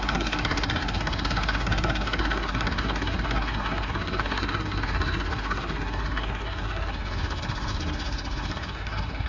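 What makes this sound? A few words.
tractor engine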